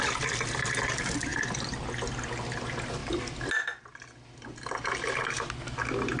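Boiling water poured from a pot, splashing over a ham on a wire rack and running into a sink. About halfway through there is one sharp click.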